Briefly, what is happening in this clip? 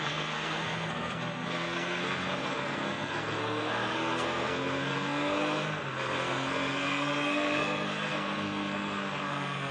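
Porsche 996 Cup race car's flat-six engine under hard acceleration, heard from inside the cockpit. Its pitch climbs through each gear and drops back at each upshift, several times over.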